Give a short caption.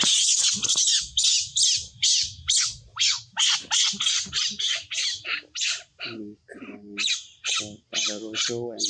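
Young macaques screaming in several bouts of rapid, high squeals, with a few lower cries mixed in.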